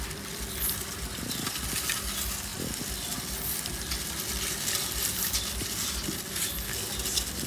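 Baby hamsters scrabbling and rustling in wood shavings inside a plastic box: a faint, continuous crackling rustle with small scattered clicks.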